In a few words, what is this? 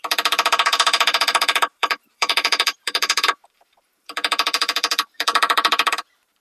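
mallet and chisel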